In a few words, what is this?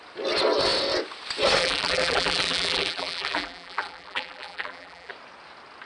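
bird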